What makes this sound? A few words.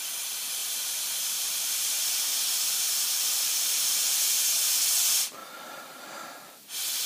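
blowing through straw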